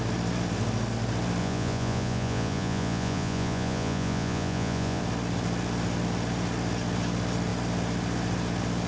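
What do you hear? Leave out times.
Arc welding set humming steadily under an even hiss.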